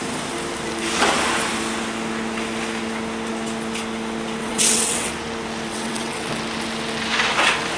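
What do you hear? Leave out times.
Kobelco SK160 hydraulic excavator's diesel engine running steadily under load while its bucket digs and dumps crushed rock in an open-top steel gondola car.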